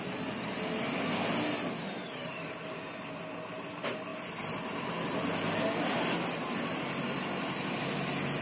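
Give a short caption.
Engine of a 4.0 m³ self-loading concrete mixer running steadily as the machine manoeuvres and works its loading bucket.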